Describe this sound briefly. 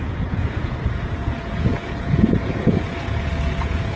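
A vehicle running along a dirt road with a steady low rumble of engine and tyres.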